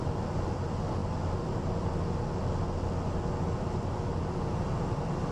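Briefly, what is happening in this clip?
Steady cabin drone of a light aircraft in flight: engine and airflow noise with a constant hum.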